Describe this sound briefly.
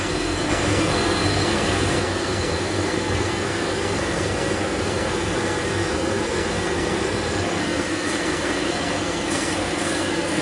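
Anycubic Chiron 3D printer running mid-print: a steady whir from its fans and motors.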